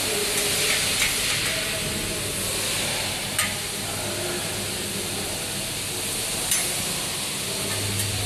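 A hex key clicks sharply against the steel bolts and bracket of a bottle guide twice, about three seconds apart, over a steady hiss and low hum.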